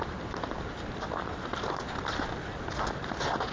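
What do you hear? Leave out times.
Footsteps crunching irregularly through thin snow over grass: a walker and a dog on a leash, the paws sometimes breaking through the snow.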